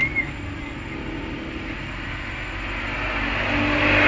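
A motor vehicle approaching along the road, its engine and tyre noise growing steadily louder.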